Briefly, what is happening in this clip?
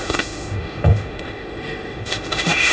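Cardboard box packaging being handled and opened: rustling and scraping.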